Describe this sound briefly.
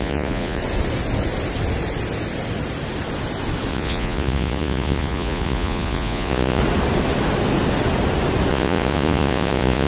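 Steady rush of fast-flowing water, a mountain river or waterfall, with an even hiss.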